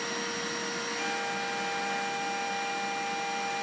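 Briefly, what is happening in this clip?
Home-made CNC milling machine face milling steel with an end mill at 12,000 rpm.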